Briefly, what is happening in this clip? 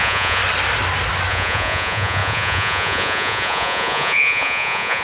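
Steady ice-rink crowd din with voices.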